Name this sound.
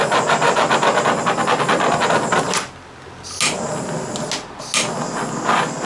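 heat gun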